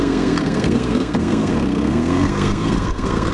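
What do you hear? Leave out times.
Dirt bike engine running close and loud, its pitch rising and falling again and again as the throttle opens and closes and the rider shifts gears on a rough trail.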